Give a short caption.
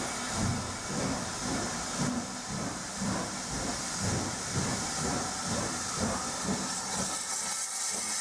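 Steam locomotive working a train past at close range: regular chuffing exhaust beats.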